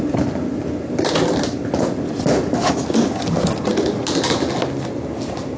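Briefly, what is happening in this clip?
A cat pouncing and scrambling on a hardwood floor after a string toy: irregular clicks, taps and knocks of paws and claws.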